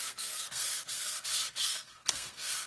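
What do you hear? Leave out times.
Hand sanding of a basswood half-hull boat model with 180-grit sandpaper on a wooden sanding block: quick, even back-and-forth strokes.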